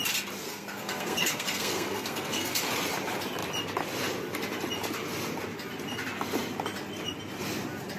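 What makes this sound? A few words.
date pitting machine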